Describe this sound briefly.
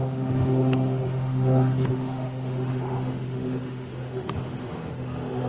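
Van's RV-10 light aircraft's piston engine and propeller droning steadily overhead in cruise, swelling and easing slightly in loudness.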